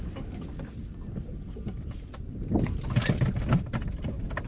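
Wind rumbling on the microphone aboard a fishing boat, with a cluster of knocks and clatter about three seconds in.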